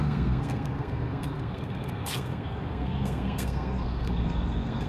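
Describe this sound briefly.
Steady low rumble of an idling engine.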